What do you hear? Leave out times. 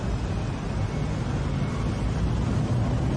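Steady city road traffic rumble.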